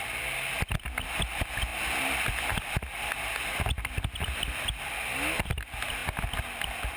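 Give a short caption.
Dirt bike engine rising and falling in pitch as the rider works the throttle around the track, heavily buried in wind buffeting on a helmet-mounted microphone.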